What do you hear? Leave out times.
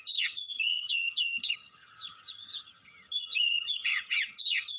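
Oriental magpie-robin (kacer) singing.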